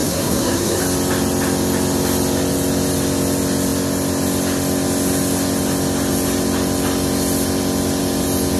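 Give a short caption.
Compressed-air paint spray gun hissing steadily as it sprays a wooden table.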